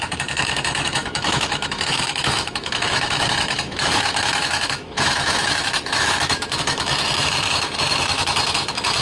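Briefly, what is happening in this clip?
A turning tool cuts into a large wooden log spinning on a lathe, a harsh scraping that breaks off briefly many times.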